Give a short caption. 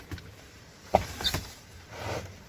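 A full plastic water jug being shoved and wrestled into a tight floor space.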